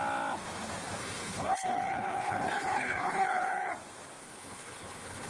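A man yelling as he rides down an enclosed water-slide tube: a short shout at the start, then a long held yell from about one and a half seconds in that cuts off at about four seconds. Under it, a steady rush of water and air in the tube.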